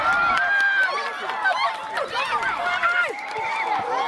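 Many overlapping voices of young players and spectators shouting and calling at once during a youth football match, with no single voice standing out.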